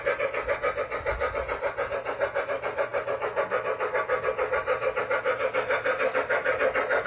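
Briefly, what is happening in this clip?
Blunami BLU-4408 steam sound decoder in an Aristocraft C-16 G-scale locomotive, playing fast, even steam chuffing through the tender speaker.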